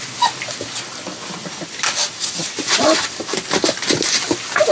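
Rough collie puppies scrambling and tussling on puppy pads: a quick patter of small paws and light knocks, busiest from about two seconds in, with a few short high squeaks.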